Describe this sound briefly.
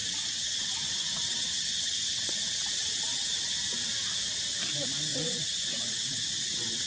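Steady high-pitched drone of insects, unbroken throughout.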